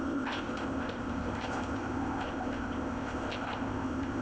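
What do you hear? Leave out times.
Case backhoe's diesel engine running steadily under working throttle, its pitch shifting slightly up and down a few times as the hydraulics take load while it digs and swings to dump soil into a truck.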